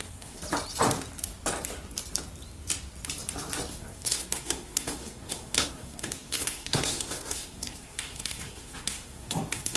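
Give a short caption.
Wood fire crackling and popping with scattered sharp snaps.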